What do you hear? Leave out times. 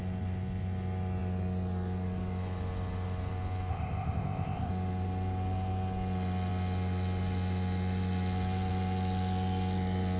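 Hangkai 6 hp outboard motor running at speed, pushing an inflatable boat: a steady, unchanging engine drone.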